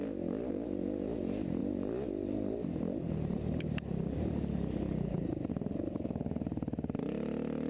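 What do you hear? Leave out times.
KTM 350 XC-F dirt bike's single-cylinder four-stroke engine running hard, its pitch rising and falling over and over as the throttle is worked through the gears.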